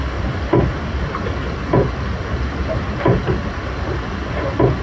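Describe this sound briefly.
Water dripping slowly after rain.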